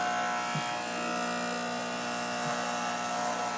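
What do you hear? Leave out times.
Electric hair clippers running with a steady buzz while being pushed through thick curly hair.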